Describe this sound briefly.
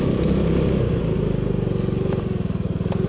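Motorcycle engine running at low speed.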